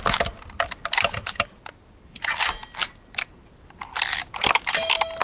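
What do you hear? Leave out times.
Vintage film camera mechanisms working: many sharp shutter and mechanism clicks and rattles in quick, irregular runs, with a brief ringing tone now and then.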